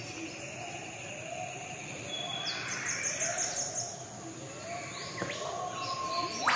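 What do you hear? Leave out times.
Tropical forest bird chorus.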